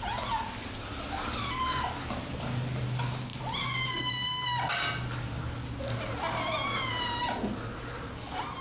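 Cats meowing again and again, about five or six separate calls, the longest and loudest one in the middle.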